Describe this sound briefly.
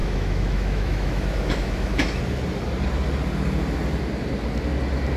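Road traffic.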